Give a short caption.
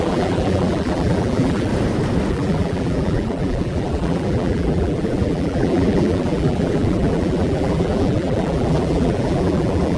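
Pacific surf breaking and washing over rocks and sand in a steady wash, with wind buffeting the microphone.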